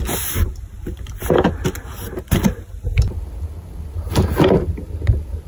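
A cardboard card-game box handled and shifted on a carpet: a few soft knocks and rubbing sounds, the loudest about four and a half seconds in, with a brief crinkly rustle just after the start.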